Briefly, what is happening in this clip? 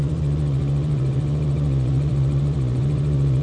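Helicopter in flight heard from inside the cabin: a steady, loud drone from the rotors and engine with a strong low hum.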